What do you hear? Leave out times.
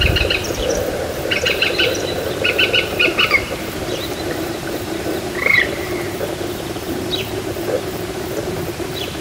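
Small birds calling.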